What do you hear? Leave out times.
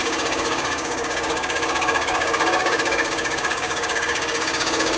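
PS Wood scroll saw running at 1140 RPM, its number 5 Super Sharp blade cutting through a pine block with a steady chatter.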